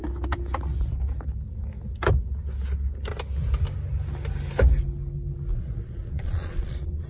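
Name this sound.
power window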